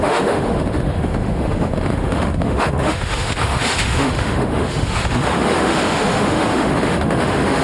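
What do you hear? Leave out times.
Rushing air in skydiving freefall blasting a helmet-mounted camera's microphone: a loud, steady roar of wind noise.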